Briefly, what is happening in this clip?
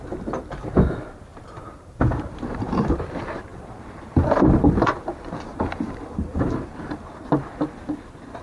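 Someone moving through and handling debris in a collapsed wooden house.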